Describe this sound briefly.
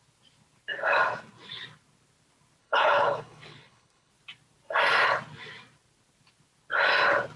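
A person breathing hard through repeated dumbbell squat presses.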